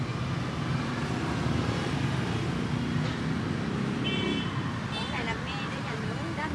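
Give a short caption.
Steady low rumble of passing street traffic.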